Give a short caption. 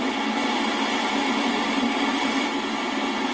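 Steady rushing roar of a waterfall, an even noise without breaks and with no deep bass.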